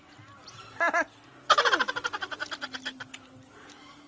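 A person laughing: two short chuckles about a second in, then a loud burst of laughter that breaks into rapid pulses and fades out over about a second and a half.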